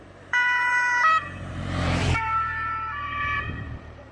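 Two-tone siren of a race escort vehicle, alternating between two pitches about every 0.7 s. A vehicle passes close by partway through: its noise swells to a peak about two seconds in and cuts off sharply.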